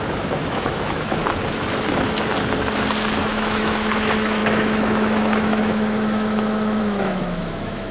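Toyota Matrix hatchback driving up a gravel road and pulling to a stop, tyres crunching on loose gravel with small stones clicking. Under the crunch runs a steady engine hum that drops in pitch near the end as the car slows and stops.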